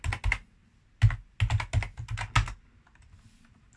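Keys being struck on a computer keyboard: two quick runs of typing, each of several key presses, then it falls quiet for the last second and a half or so.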